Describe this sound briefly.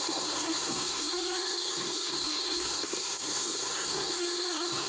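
Electric drill running steadily at one speed, boring a hole down through a wooden deck board.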